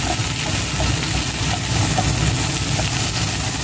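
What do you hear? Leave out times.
Cabbage, bean sprouts and carrot sizzling as they stir-fry in a pan over a gas burner, a steady dense hiss throughout. A handheld blowtorch searing a slice of chashu pork adds its rushing hiss to the mix.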